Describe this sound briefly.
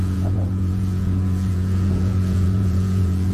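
Motorboat engine running at a steady speed, a constant low drone with a steady hum in it, heard from aboard the boat.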